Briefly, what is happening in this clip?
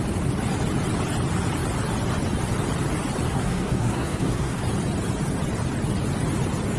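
Fast mountain river rushing through whitewater rapids over boulders: a loud, steady rush of water.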